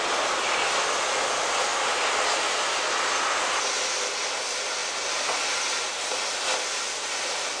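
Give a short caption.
Oxy-fuel cutting torch cutting through steel, a steady hissing roar of the gas jet that changes tone abruptly a few times.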